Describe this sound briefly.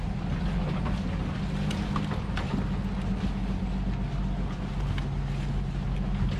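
Toyota FJ40 engine running steadily at low revs while crawling a rough off-road trail, with scattered knocks and rattles.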